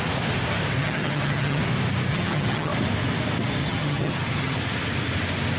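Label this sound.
pot lid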